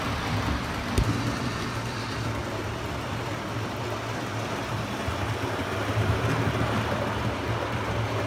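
Hornby OO gauge model locomotives (Stephenson's Rocket and the A4 Bittern with coaches) running round the layout: a steady whirr of small motors and wheels rumbling on the track, with a single click about a second in.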